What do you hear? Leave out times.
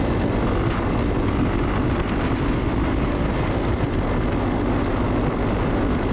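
Dirt bike engine running steadily under way, heard from on board the moving bike, with wind rushing over the microphone.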